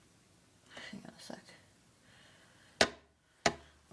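Two sharp knocks about three seconds in, half a second apart, the loudest sounds here; shortly before them, a brief soft voice about a second in.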